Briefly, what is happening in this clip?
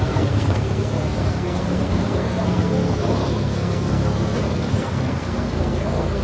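Car engine idling and creeping along in slow traffic, a steady low hum heard from inside the cabin, with faint voices in the background.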